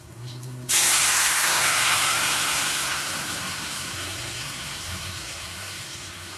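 Coconut cream poured into a hot frying pan of ginger: a sudden loud sizzling hiss starts about half a second in, then slowly fades.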